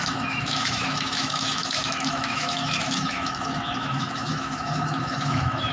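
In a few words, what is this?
hose water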